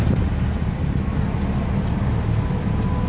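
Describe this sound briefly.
Street traffic heard from an open pedicab on the move: a steady low road rumble.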